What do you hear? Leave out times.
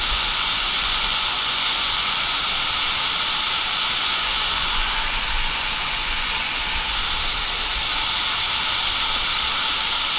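Steady rushing hiss of a large waterfall crashing onto rock and into its pool.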